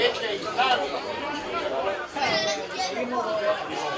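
Spectators' voices near the microphone: several people talking at once in continuous chatter.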